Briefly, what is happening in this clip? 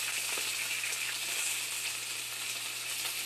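Frying sizzle.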